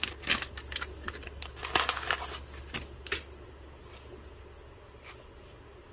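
Fly-tying materials being handled at the bench: a run of short crinkles and rustles, busiest between about a half and two and a half seconds in, then a few faint ticks.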